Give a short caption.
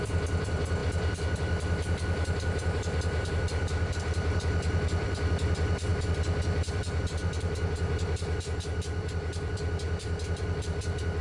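EMD GP40-2 locomotive's turbocharged 16-645 V16 diesel idling up close, a steady low engine note with a steady high whine over it.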